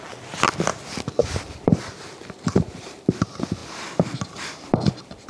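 A spatula scraping and knocking against the inside of a stainless steel mixing bowl as soft bread dough is worked out of it, a string of irregular clicks and scrapes about once a second.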